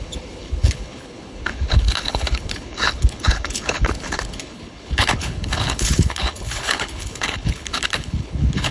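Irregular crinkling and rustling with many small clicks and taps, with a couple of quieter gaps in the first half.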